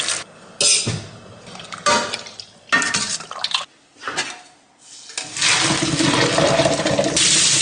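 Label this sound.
pouring water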